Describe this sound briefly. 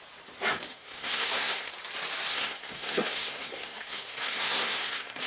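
Black plastic bag rustling and crinkling as items are pushed into it, with a few sharp knocks of things being handled.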